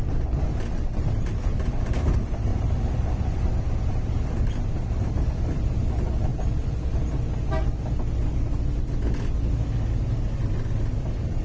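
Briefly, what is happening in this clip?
Inside a Higer B80KL city bus under way: a steady low drone of the bus's engine and road noise.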